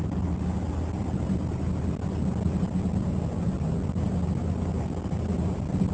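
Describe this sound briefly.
1955 Fargo pickup's 251 flathead six running steadily under way, heard from inside the cab with road noise.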